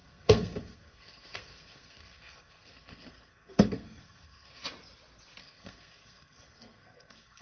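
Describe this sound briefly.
Small glass shot glasses being washed in a stainless-steel sink.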